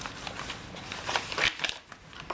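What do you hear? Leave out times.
Tea-dyed paper pages of a handmade journal being turned and handled, a series of rustles and crinkles.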